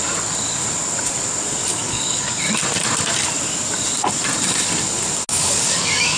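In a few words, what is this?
hiss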